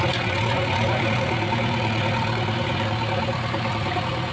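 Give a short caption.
JCB 3DX backhoe loader's diesel engine running steadily.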